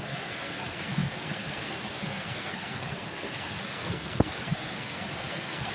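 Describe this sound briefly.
Seasonal rain-fed waterfall pouring down a rock face, a steady rushing of water.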